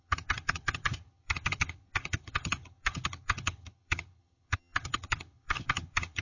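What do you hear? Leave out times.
Computer keyboard typing: quick, irregular keystrokes in runs.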